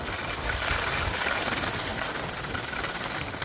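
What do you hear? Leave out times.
Skis hissing and scraping over packed snow during a downhill run, with wind buffeting the microphone.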